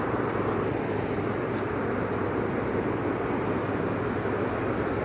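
Steady outdoor background noise: an even hum of traffic, with no distinct events.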